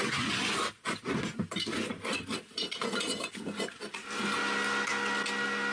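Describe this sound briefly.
Steel parts being handled, scraped and rubbed in a metal workshop: a run of scrapes and knocks.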